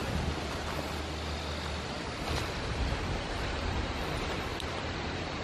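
Steady outdoor background noise with a low rumble underneath, and one short high chirp about four and a half seconds in.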